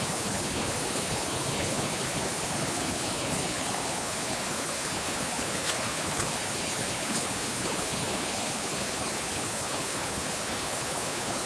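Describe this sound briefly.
Steady loud rush of flowing water, like a fast mountain stream or river, unchanging throughout.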